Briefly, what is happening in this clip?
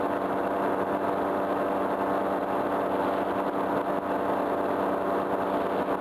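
Tandem paramotor trike's engine and caged propeller running steadily at cruise power in flight, an even unchanging drone with no change in pitch.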